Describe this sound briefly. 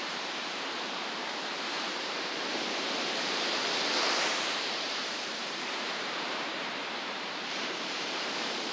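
Ocean surf breaking and washing up the beach: a steady rush.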